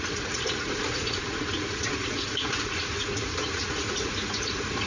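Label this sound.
kitchen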